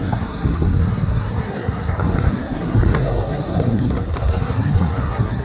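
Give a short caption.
A Mondraker Vantage mountain bike ridden fast down a dirt singletrack: wind rushes over the camera microphone, the tyres rumble over the trail, and the bike gives scattered sharp rattles and clicks.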